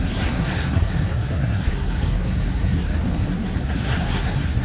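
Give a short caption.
Spacecraft radio emissions converted to sound, presented as the sound of Neptune's moon Triton.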